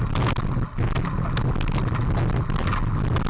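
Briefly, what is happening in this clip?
Heavy wind buffeting on an action camera's microphone during a fast mountain-bike ride, with constant rattling and sharp clicks from the bike jolting over a rough dirt and gravel trail.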